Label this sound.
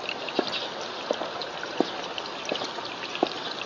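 water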